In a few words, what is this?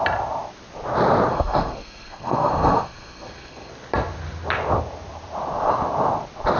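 breathing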